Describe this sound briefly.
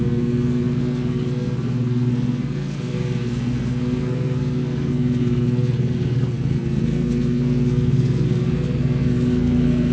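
Bob-Cat XRZ Pro RS zero-turn mower's engine running steadily at mowing speed. It grows a little fainter as the mower moves off.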